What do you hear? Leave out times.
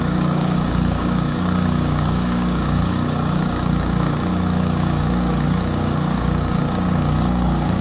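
Small gasoline engine of a pressure washer running steadily at a constant speed while the wand sprays, its low hum unbroken.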